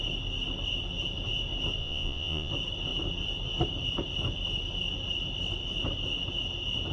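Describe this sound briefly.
Crickets chirping in a steady, unbroken high-pitched trill.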